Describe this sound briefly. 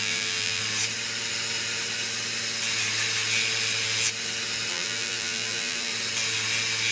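Electric bench grinder running steadily, its abrasive disc grinding the steel teeth of a truck gear: a harsh grinding hiss over the even hum of the motor, with a few short ticks.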